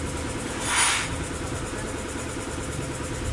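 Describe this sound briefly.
Steady low rumble of an idling engine.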